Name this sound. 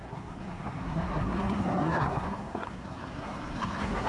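vehicle engine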